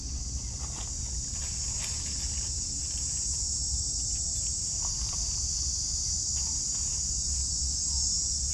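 Steady, high-pitched insect chorus droning without a break, with a few faint rustles and ticks of dry leaf litter as a mushroom is picked by hand.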